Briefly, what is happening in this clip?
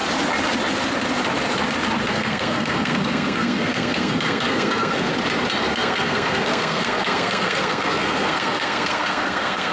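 A train running past with rail clicks and a heavy rumble.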